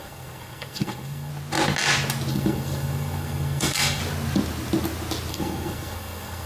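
Small screws and a hand screwdriver clicking and clattering against the plastic bottom case of a Dell Latitude 2120 laptop as its case screws are put back in, with two louder clatters about one and a half and three and a half seconds in.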